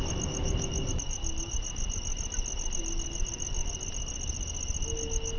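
Crickets chirping in a steady, fast-pulsing night chorus over a low rumble, with a few faint, short pitched tones now and then.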